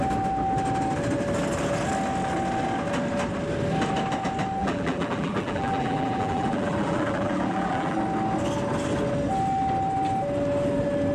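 Passenger coaches of a new K3 Premium economy train rolling past close by, wheels clicking over the rail joints. A level-crossing warning alarm sounds over it, two steady tones taking turns, high then low, each held about a second.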